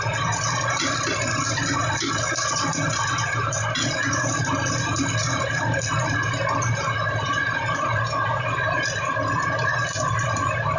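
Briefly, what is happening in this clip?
Hot oil sizzling loudly in a wok as a thin pancake fries.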